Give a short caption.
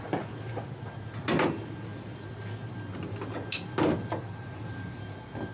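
Scattered clicks and knocks of hand work on the plastic bumper of a 2008 Nissan Versa as its fasteners are undone to take the bumper off. There are about a dozen sharp clicks.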